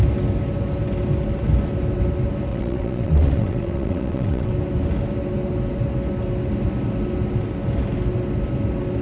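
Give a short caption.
Airbus A320 cabin rumble while taxiing, with a steady engine hum at idle and a few brief bumps as the wheels roll over the taxiway.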